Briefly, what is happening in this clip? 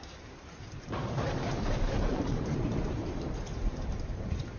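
Steady rain with thunder rolling through it.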